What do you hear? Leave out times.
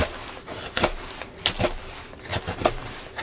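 Freshly sharpened Mora Companion knife whittling a seasoned yew blank.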